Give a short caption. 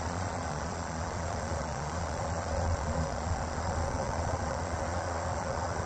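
Steady outdoor field ambience: an even hiss of insects with a low, uneven rumble underneath.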